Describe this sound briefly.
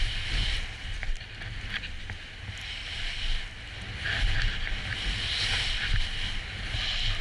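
DPS skis hissing through powder snow in a run of turns.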